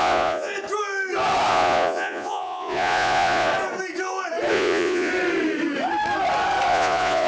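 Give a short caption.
A group of men chanting and singing together in unison, loud and continuous.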